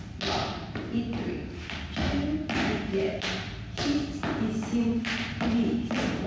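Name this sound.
footsteps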